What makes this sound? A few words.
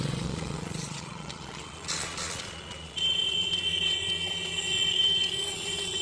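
motorcycle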